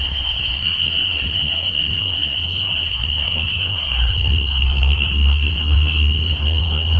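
A chorus of night insects keeps up one steady, high, unbroken note. A low rumble builds beneath it from about halfway through.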